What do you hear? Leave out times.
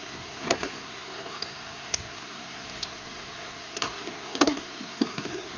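Two long breaths blown through a metal fire-blowing pipe into a campfire.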